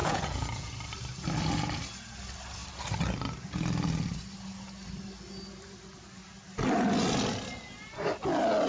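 Tiger growls and roars in several bouts, the loudest about six and a half seconds in.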